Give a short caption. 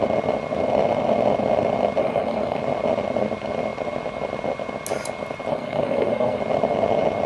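Paint-can waste-oil stove burning under forced draft from a sirocco blower fan.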